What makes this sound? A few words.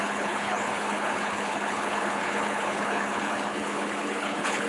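ambience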